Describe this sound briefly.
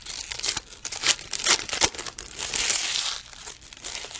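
Foil trading-card pack wrappers crinkling and tearing as packs are opened by hand: dense, irregular crackling with louder rips here and there.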